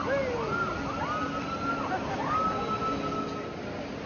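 Several distant voices crying out in long, wavering calls that rise and fall, from people riding the swing over the valley, over the steady rush of river rapids.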